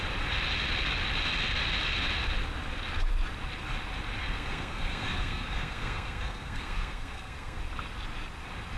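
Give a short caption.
Wind buffeting the microphone of a camera moving fast along a dirt forest trail, with a steady low rumble and rattle of the ride over the ground.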